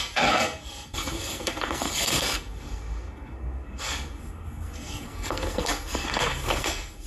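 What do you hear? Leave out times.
Hands working bread dough on a wooden board: irregular rubbing and scraping strokes with a few soft knocks.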